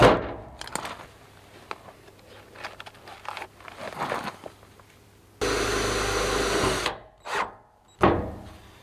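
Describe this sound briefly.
Cordless drill running in two long bursts.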